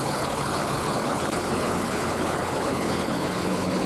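Diesel engine of a tour coach idling: a steady low engine hum with a haze of noise over it, growing a little fuller in the second half.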